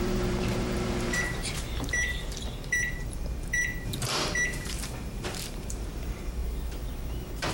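Microwave oven running with a steady hum that stops about one and a half seconds in, followed by five short high beeps signalling the end of the heating cycle. A sharp click comes about four and a half seconds in, with a few fainter clicks after.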